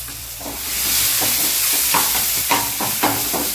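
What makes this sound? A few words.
frying food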